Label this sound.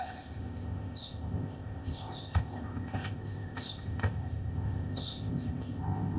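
rooster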